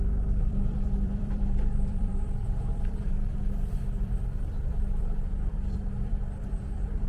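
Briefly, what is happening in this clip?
Steady low rumble and droning hum of a Thames river-bus (Uber Boat) under way, heard inside its passenger cabin.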